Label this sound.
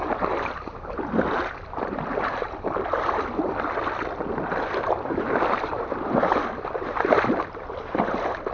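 wading footsteps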